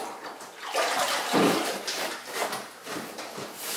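Wet tile sponge wiped over freshly grouted ceiling tile in several rubbing strokes, the loudest about one and a half seconds in.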